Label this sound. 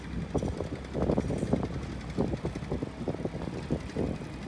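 wind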